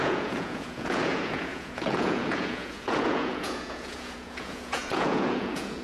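Drill marching beat: a sharp, echoing strike about once a second, keeping the pace as the files march, with a quick double strike about five seconds in. The strikes ring on in the hard-walled gymnasium.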